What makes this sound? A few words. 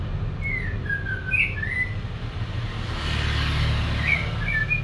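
songbird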